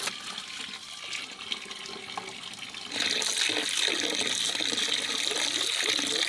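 Tap water pouring in a steady stream into a metal bucket full of water, with splashing as wood ear fungus is rubbed and rinsed by hand in it. The running water gets louder about three seconds in and then stays steady.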